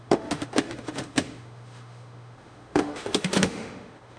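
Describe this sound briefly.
Tableware clattering: irregular clinks and knocks of dishes and utensils coming in small clusters, over a steady low hum.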